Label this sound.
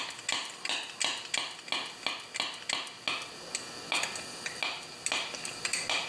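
hand pump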